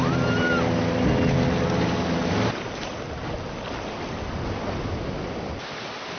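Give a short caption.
Short clips of powerboats and motor yachts running through rough inlet water, one after another. Boat engines drone under the rush and crash of waves and spray against the hulls, with wind buffeting the microphone. The mix changes abruptly at each cut.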